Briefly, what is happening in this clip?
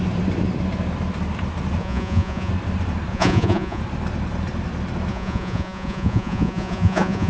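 The original 400 cubic-inch V8 of a 1968 Buick GS 400 idling steadily.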